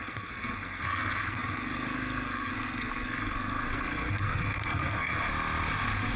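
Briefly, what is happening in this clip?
Motorcycle engine running at low speed, over the steady rushing of a whitewater creek.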